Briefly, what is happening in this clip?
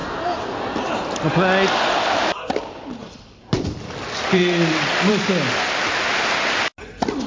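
Tennis rally on an indoor carpet court: rackets striking the ball and the ball bouncing, heard as a run of sharp separate hits.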